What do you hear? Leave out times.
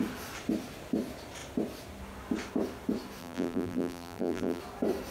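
Marker pen writing on a whiteboard: a quiet run of short, irregular strokes as terms are written out.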